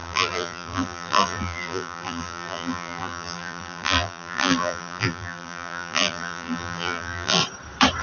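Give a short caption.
Wooden spatula knocking and scraping against an aluminium pot of boiling dal while stirring: irregular sharp clicks, several of them louder knocks.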